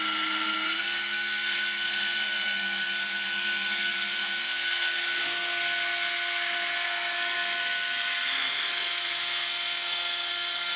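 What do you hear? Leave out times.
Desktop CNC mill working a plastic plate. First its stepper motors move the axes with a whine that rises and falls in pitch.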